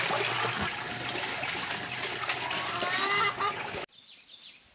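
Tanquinho (small agitator washing machine) churning clothes, with water sloshing and splashing in the tub. It cuts off abruptly about four seconds in, leaving faint bird chirps.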